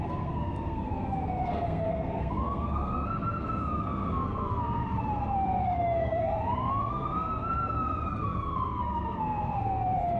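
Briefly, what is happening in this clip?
Steady city traffic rumble.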